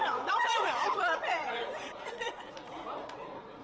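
Several people talking over one another in a crowded room, loud and close for about two seconds and then fading into quieter background chatter.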